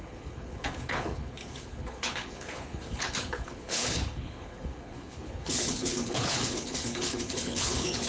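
Automatic pneumatic photo-frame corner-pinning machine clamping moulding and driving V-nails: a run of sharp clunks and air hisses. From about five and a half seconds in there is a denser stretch of clattering and hissing over a steady hum, lasting about three seconds.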